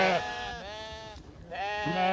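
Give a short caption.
A flock of Zwartbles sheep bleating, one call after another with short gaps and several voices overlapping, each bleat wavering in pitch. The sheep are crowding round the shepherd, calling for their feed.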